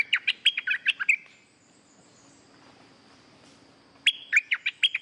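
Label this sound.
bulbul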